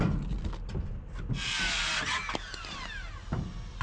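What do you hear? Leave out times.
Corrugated metal roofing being put on: sheet-metal knocks and clatters.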